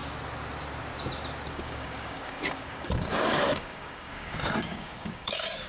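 A compound miter saw being turned back upright and handled on a bench: a sharp knock about three seconds in and a short scrape as it is set down, then a few sharp clicks and taps of metal and plastic parts near the end.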